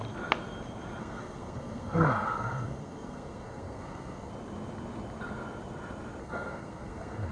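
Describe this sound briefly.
Heavy breathing of a cyclist straining on an uphill climb.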